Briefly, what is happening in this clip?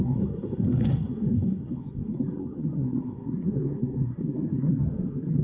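Car driving on a highway, heard from inside the cabin.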